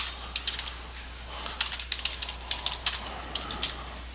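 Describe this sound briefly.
Computer keyboard being typed on: short runs of quick keystroke clicks with brief pauses between them.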